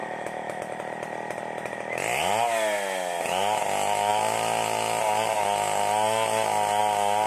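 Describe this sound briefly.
Two-stroke chainsaw cutting a coconut palm trunk.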